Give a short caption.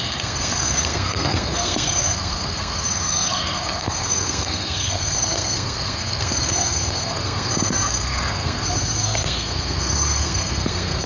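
A steady chorus of tropical insects.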